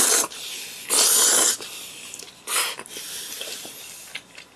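A person loudly slurping spaghetti noodles: two long slurps in the first two seconds and a shorter one near three seconds, then a softer breathy sound until just past four seconds.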